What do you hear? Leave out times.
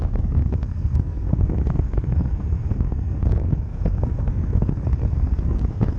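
Wind buffeting the microphone of a camera mounted on the outside of a moving classic Mercedes-Benz, over the car's steady low rumble as it drives along.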